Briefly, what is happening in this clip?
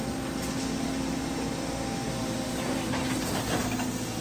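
Excavator engine and hydraulics running steadily with a constant pitched hum, heard from inside the cab as the bucket digs soft mud.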